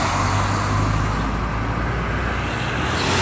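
Street traffic: a steady low engine hum, with an approaching car's engine and tyre noise rising near the end.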